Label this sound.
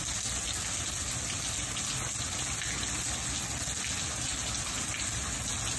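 rain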